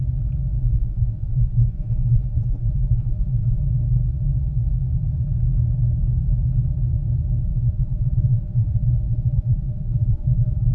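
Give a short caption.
Miyajima Ropeway car in motion: a steady low rumble with a faint steady hum above it.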